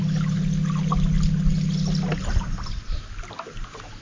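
A fishing reel's spool whirring steadily as the line pays out on a cast, stopping about two and a half seconds in when the lure lands. After that, light splashing and clicking on the water as the buzz bait is worked across the surface.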